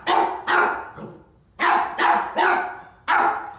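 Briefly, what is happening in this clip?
Puppy barking at a plastic milk jug: about a dozen short, sharp barks in quick runs of two or three, each trailing off.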